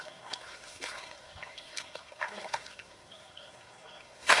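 Shallow muddy water trickling and dripping as a bamboo plunge trap is lifted and worked in it, with small splashes. A louder splash comes near the end as the trap is pushed back down into the water.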